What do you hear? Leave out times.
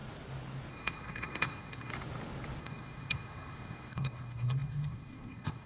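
Screwdriver and small metal parts clicking and scraping against a Honda CX500's pair of metal carburetor bodies during assembly.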